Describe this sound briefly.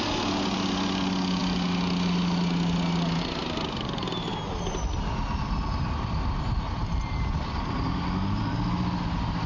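M109 155 mm self-propelled howitzer on the move, its Detroit Diesel 8V71T V8 running steadily under the clatter of its tracks.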